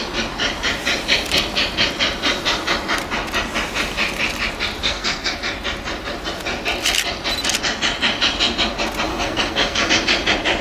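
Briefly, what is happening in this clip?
Quincy Railroad #2, a 2-6-2T steam tank locomotive, working toward the listener with a steady, even exhaust chuff. It grows louder as the engine draws near.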